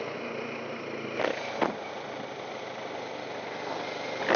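Motorcycle engine running steadily while riding, with road and wind noise, and three brief thumps, the last near the end the loudest.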